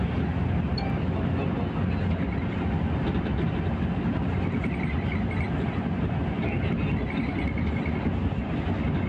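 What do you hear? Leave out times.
Steady engine rumble and road noise of a Volvo coach heard from inside the cabin while it drives at highway speed.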